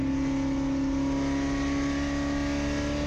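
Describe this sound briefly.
Race car engine heard from inside the cockpit, pulling hard at near-steady revs with the pitch slowly climbing.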